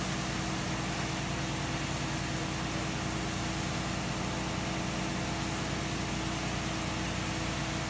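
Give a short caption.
Touchless car wash machine running through a wash: a steady machine hum under the hiss of high-pressure water jets spraying over a car.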